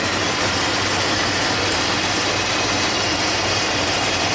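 Pickup truck engine idling steadily with the hood up, a constant low hum under a steady hiss, while the air intake tube is being fitted back onto the throttle body.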